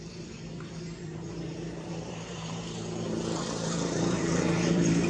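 A passing motor vehicle's engine hum with road or air noise, growing steadily louder and loudest near the end.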